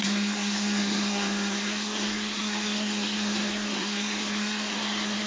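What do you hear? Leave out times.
Countertop blender motor running steadily, a constant whirring hum, while a smoothie is blended.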